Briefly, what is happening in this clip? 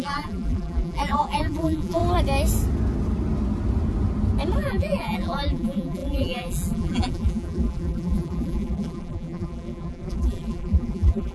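Steady low rumble of car cabin noise from a car on the move, with a child's voice speaking softly now and then.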